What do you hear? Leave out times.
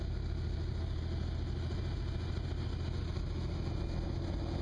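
Helicopter engine and rotor running steadily, heard from inside the doors-off cabin.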